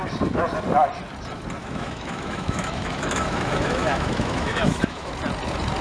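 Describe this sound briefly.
A steam road roller running close by, with indistinct voices of people around it.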